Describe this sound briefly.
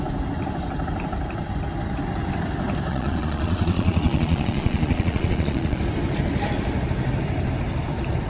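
Tractor engines running as tractors drive past one after another on cobblestones, the sound swelling as each one comes close.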